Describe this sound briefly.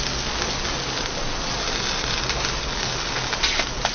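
Food sizzling steadily on a hot flat griddle as street toast is cooked, with occasional clicks and scrapes.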